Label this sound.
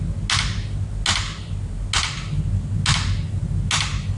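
keyboard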